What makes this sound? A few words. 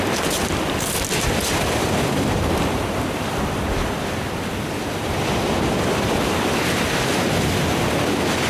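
ocean waves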